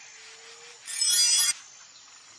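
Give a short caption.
Outdoor nature ambience of birds and insects chirping.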